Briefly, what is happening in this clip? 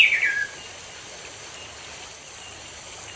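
Red-billed leiothrix (Pekin robin) singing.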